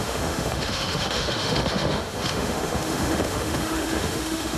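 Rover driveline running, heard from under the vehicle at the transfer case and propeller shaft: a steady mechanical rumble with a faint hum, the driveline noise the owner is trying to trace. About a second in, a high hiss with a thin steady tone joins it for a second and a half.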